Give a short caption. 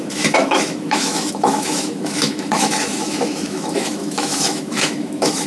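Wooden spatula stirring halved raw karonda berries with spices and jaggery in a ceramic bowl, with irregular clicks and scrapes as it knocks against the bowl.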